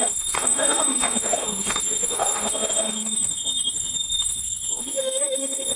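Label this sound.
chanting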